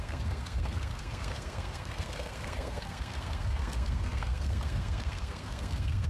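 Seawater washing among shoreline rocks, with wind buffeting the microphone in an uneven low rumble, and people slurping instant noodles and sipping broth.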